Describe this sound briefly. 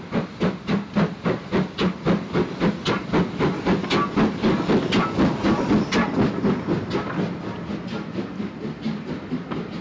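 GWR Small Prairie 2-6-2 tank engine No. 5542 working a train.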